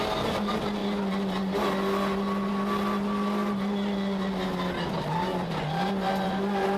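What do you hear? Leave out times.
Citroën Saxo VTS rally car's four-cylinder engine heard from inside the cabin, revving hard and climbing in pitch, dropping at each gear change.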